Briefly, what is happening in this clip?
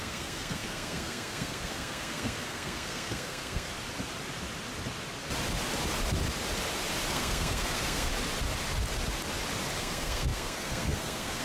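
Hurricane wind and driving rain, with gusts rumbling on the microphone.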